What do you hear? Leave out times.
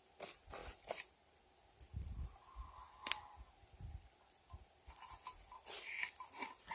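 Wood embers crunching and crackling as a gloved hand presses and spreads them flat.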